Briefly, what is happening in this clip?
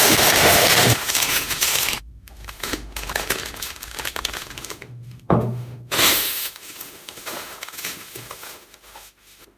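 Glassware being packed in foam netting.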